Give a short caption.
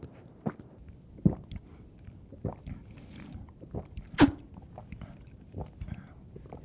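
Close-up mouth sounds of drinking from large plastic syringe-shaped containers: sucking, slurping, lip smacks and sharp plastic clicks.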